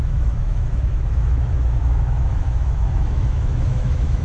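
Steady low rumble of a bicycle rolling over a bumpy brick-paved path, the jolting shaking the camera, mixed with wind on the microphone.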